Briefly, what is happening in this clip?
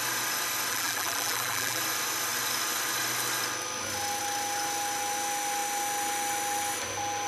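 Vertical milling machine running, its spindle boring out a throat of a Porsche 911 mechanical fuel injection manifold.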